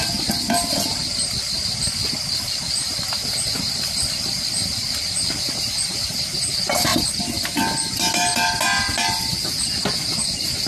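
Steady chirring of crickets. A quick run of sharp, ringing clinks, like hard objects knocking together, comes between about 6.5 and 9 seconds in, with single clinks near the start.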